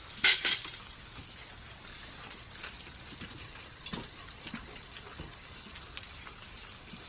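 Irish setter puppies eating together from a stainless steel feeding pan: steady wet smacking and lapping with small clicks, and a couple of sharp clanks about half a second in.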